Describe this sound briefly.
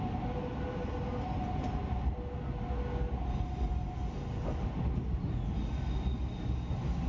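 Passenger train running, heard from inside the coach.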